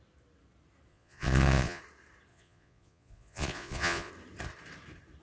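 Budgerigars fluttering their wings inside a wire cage as they fly between the perch and the floor. There is one loud burst of fast flapping about a second in, then a second bout of flapping and scrabbling around three and a half seconds in, with clicks of feet or beaks on the wire bars.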